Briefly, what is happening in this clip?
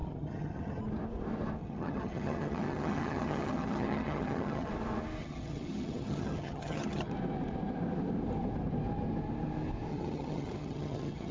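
Car engine running hard, its note rising and falling with the revs, heard from inside the cabin of a car chasing a drift car on a winding road, with steady road and wind noise underneath.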